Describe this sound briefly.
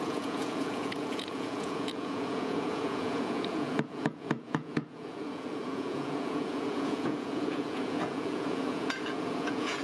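Steady roar of the gas burner and boiling of a big aluminium pot of biryani stock.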